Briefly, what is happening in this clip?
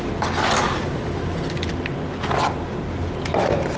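Handling sounds of a smartphone and its packaging on a wooden desk: scattered taps, clicks and rustles in two bursts.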